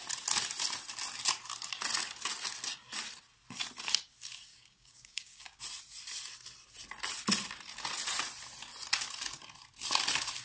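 A folded, cut sheet of paper rustling and crinkling as it is unfolded and handled by hand, in irregular scrapes and crackles that ease off for about a second around four seconds in.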